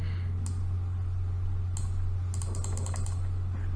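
Computer mouse clicking: single clicks under a second in and about two seconds in, then a quick run of about eight clicks, over a steady low electrical hum.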